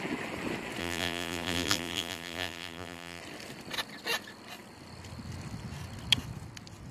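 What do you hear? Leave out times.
Bicycle rolling over pavement.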